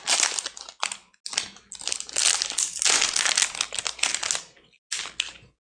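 Foil wrapper of a football trading card pack being torn open and crinkled by hand: irregular crackling and crinkling with a few short pauses.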